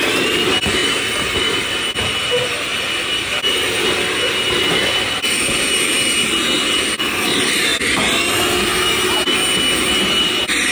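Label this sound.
vacuum cleaner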